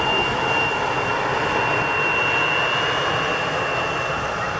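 Bombardier CRJ-900 regional jet rolling along the runway, its two rear-mounted General Electric CF34 turbofans giving a steady roar with a high whine on top. The sound cuts off abruptly just before the end.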